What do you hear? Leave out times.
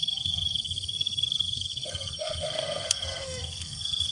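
Steady high-pitched chorus of crickets and other night insects, trilling without a break.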